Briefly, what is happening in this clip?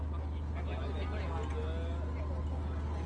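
Several people talking close by over a steady, unbroken low machine hum.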